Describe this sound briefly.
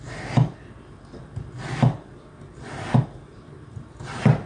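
Chef's knife slicing thin Hasselback cuts into a raw potato held between two wooden spatulas, each stroke ending in a knock as the blade comes down on the wood.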